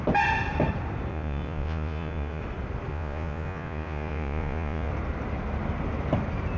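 Steady low rumble of a large diesel coach engine idling. About half a second in there is a short high-pitched tone, and near the end a couple of knocks.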